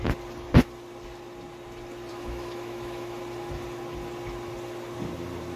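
Water from a garden hose running steadily into a sump pit, filling it before the sump pump kicks on, under a steady low hum. Two sharp clicks under half a second in, the second one loud.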